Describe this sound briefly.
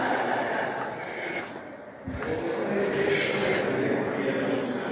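Indistinct voices of people talking in a large hall.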